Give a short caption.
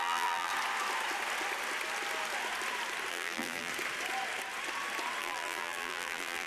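Sustained applause from a large audience in a hall.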